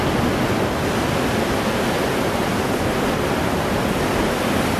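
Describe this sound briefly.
Baltic Sea waves breaking on the shore: a steady, continuous rush of surf.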